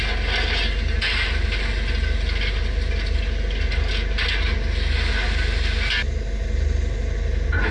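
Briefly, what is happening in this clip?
Grab claw mechanism working.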